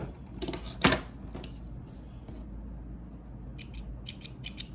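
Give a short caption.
Serger (overlock sewing machine) running in three bursts.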